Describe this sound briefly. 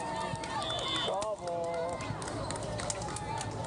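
Many overlapping voices of volleyball players and onlookers calling out and chattering during a rally on an outdoor court.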